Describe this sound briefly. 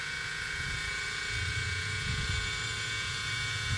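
HVAC vacuum pump running steadily, its note rising slightly, as it pulls an empty refrigerant recovery cylinder down into a vacuum.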